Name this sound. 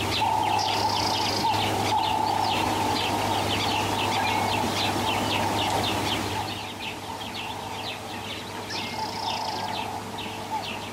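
birds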